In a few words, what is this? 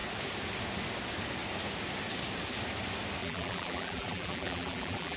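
rain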